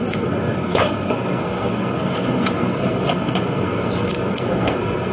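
Gloved hands handling wet tomatoes over a stainless steel bowl and working a small metal coring tool: scattered light clicks and taps, with one sharp snap about half a second in, over a steady low hum.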